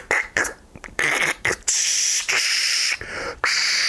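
A man making static noises with his mouth into a mobile phone to fake a bad connection: a quick run of short clicking, spitting bursts, then long hissing 'shhh' sounds with short breaks.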